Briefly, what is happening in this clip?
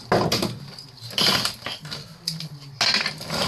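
A tangle of electrical cables being pulled about and sorted by hand: plastic-sheathed wire rustling, with plugs and wire clattering and clicking.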